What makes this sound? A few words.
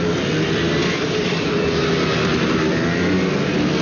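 scooter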